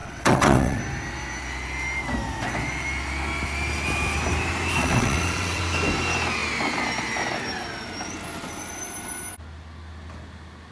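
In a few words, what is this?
garbage truck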